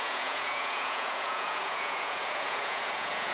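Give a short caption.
KiHa 283 series diesel multiple unit pulling out and running past: a loud, steady din of its diesel engines and wheels on the rails, with a faint high whine that wanders slowly in pitch.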